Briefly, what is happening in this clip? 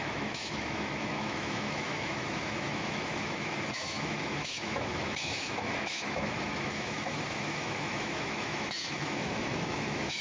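EVA shoe-sole injection moulding machine running: a loud, steady mechanical din with a constant high whine, broken now and then by short sharp clicks or hisses.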